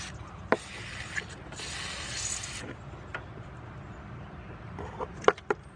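WD-40 aerosol can spraying in short hissing bursts, the longest about a second, with another near the end, and a few sharp clicks and knocks of handling in between.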